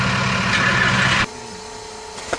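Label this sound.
cow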